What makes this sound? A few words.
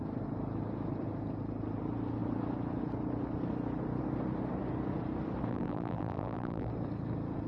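engine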